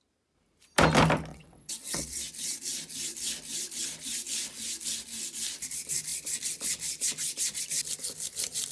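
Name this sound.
scrubbing brush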